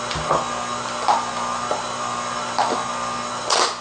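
KitchenAid stand mixer running with its flat paddle beater, mixing a wet bread dough: a steady motor whir with a few short knocks, the loudest near the end.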